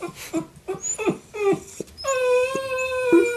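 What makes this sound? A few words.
dog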